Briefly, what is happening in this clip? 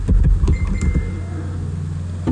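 Computer keyboard keystrokes typing a word, in quick runs of clicks with pauses between them.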